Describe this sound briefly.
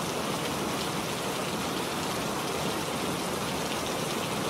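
Steady, faint rain: an even hiss of many drops falling without a break.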